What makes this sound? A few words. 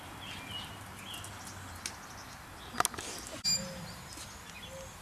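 bird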